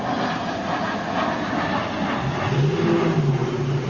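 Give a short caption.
Vehicle engine and road noise, growing steadily louder.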